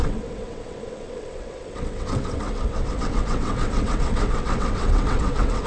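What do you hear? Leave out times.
Onion being grated on a metal box grater.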